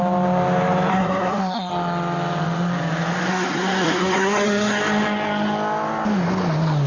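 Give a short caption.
Fiat Seicento rally car's engine revving hard and dropping again and again as it is driven flat out through tight chicanes, with tyres squealing at times. The sound jumps abruptly a few times where the recording is cut between camera positions.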